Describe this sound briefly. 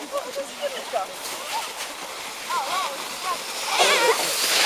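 Children shrieking and laughing while riding a linked train of sledges down a snowy slope, with the hiss of snow spraying under the sledges. A burst of high squeals comes early.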